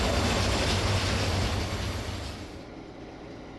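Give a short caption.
Freight train of open wagons rolling past on the rails: a steady, loud rumble of wheels and bogies.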